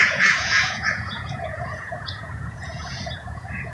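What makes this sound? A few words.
duck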